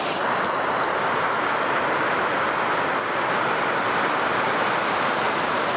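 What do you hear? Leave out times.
Water pouring down a stepped concrete spillway: a steady, loud rush.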